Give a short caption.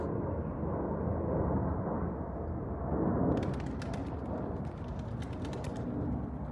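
Jet airliner passing high overhead: a steady distant rumble.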